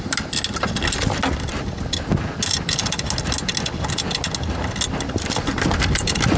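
Small metallic clicks and clinks of a ring spanner on the nuts and steel arms of a TV wall bracket as the nuts are tightened, coming in irregular runs with a quick flurry about three seconds in.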